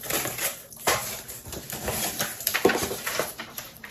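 Rustling and handling of a just-cut-open shipping box and its packing, in uneven noisy bursts with no steady rhythm.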